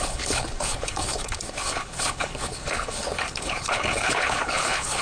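Several metal hand peelers scraping and shaving the skin off green papayas, an irregular run of short scrapes and clicks.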